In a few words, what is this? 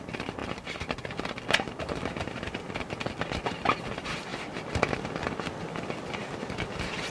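rubbing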